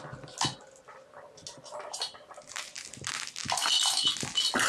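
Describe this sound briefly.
Young kittens mewing while they play, among repeated sharp knocks and clatter.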